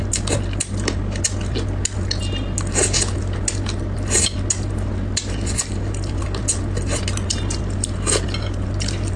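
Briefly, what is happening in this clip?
Close-miked eating: chopsticks clicking and scraping against a plate while braised crucian carp is picked apart, with mouth sounds of eating and spitting out fish bones. A steady low hum runs underneath.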